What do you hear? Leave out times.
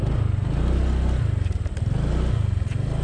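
Honda motor scooter being ridden at road speed: the engine runs steadily under a heavy, uneven low rumble.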